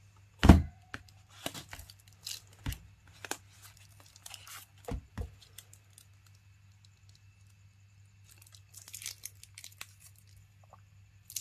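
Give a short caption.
Hands handling a Citizen Eco-Drive stainless-steel dive watch.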